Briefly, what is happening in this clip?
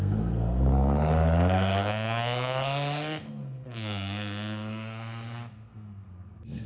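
Muscle cars accelerating hard past one after another, engines revving up in rising sweeps.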